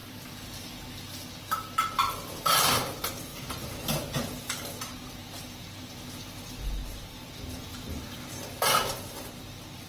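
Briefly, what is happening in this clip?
Pots, pans and metal utensils clinking and clattering during kitchen work.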